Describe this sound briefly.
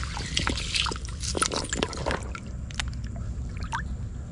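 A gloved hand swishing and splashing through shallow creek water over a gravel bottom, in two bouts of splashing with sharp little clicks, over a steady low rumble.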